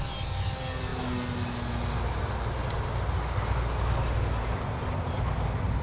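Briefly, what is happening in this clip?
Electric radio-control plane's motor and propeller whine passing by.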